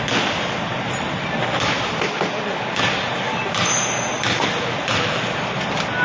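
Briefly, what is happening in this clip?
A basketball bouncing on a hardwood gym floor: about ten sharp, irregularly spaced bangs.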